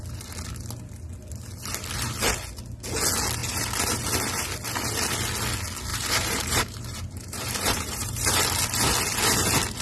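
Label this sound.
plastic packaging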